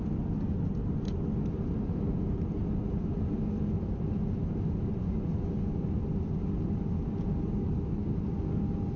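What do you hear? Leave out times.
Airbus A319 in flight heard from inside the cabin: a loud, steady, low rumble of engines and rushing air.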